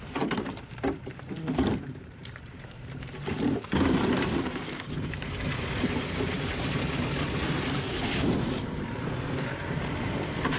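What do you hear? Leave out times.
Electric-converted shifter go-kart pulling away and speeding up, with no engine note: wind buffeting the onboard microphone and tyre noise on pavement.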